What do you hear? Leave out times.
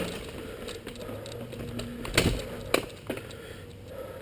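Mountain bike rolling over a rocky dirt trail, rattling with a string of sharp knocks as the wheels hit stones and roots.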